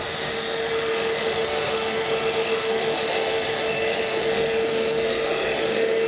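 Jet airliner engines: a steady rushing noise with a held whine, slowly growing louder.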